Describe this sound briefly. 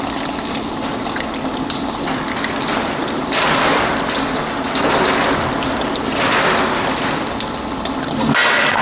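A chain-reaction contraption running.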